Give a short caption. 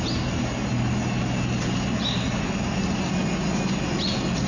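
A steady low engine drone that grows slightly louder, with a small bird giving a few short high chirps over it.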